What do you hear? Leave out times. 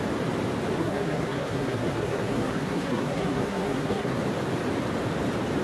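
Fast-flowing rocky fell stream rushing steadily over stones and small rapids, a continuous even roar of white water.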